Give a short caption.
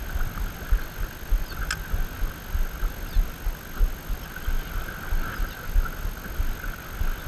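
Wind buffeting the microphone and choppy water lapping against a small boat's hull, an uneven rumble with constant small surges.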